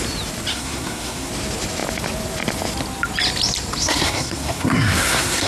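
Small clicks and rustling from handling plastic bait bowls and hand-mixing powdered gluten bait with a little water, with occasional bird chirps. A louder low sound comes about four and a half seconds in.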